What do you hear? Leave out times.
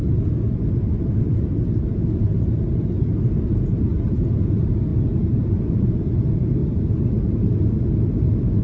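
Steady low rumble of a Boeing 737-800's CFM56-7B engines at takeoff thrust, with rushing air, heard from a window seat inside the cabin as the jet lifts off and climbs out.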